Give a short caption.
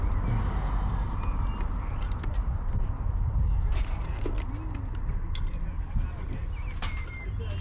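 Plastic toy figures clicking and knocking against each other and the table as they are picked up and handled, with a few sharper knocks. Under them are a low rumble and faint background voices.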